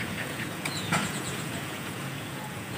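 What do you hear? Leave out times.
Mango skin being peeled against a boti blade.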